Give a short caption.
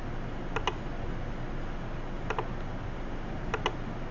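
Computer mouse clicking.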